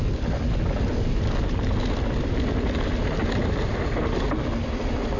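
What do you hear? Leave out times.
Wind buffeting the microphone along with the rattle and rumble of a mountain bike's tyres and frame at speed on a rough dirt descent, with occasional sharp knocks.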